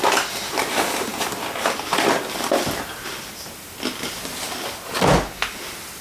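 Dry cinnamon cereal squares crunching and rattling in their cardboard box, with scattered short clicks and rustles, then one sharp thump about five seconds in as the box is set down on the wooden table.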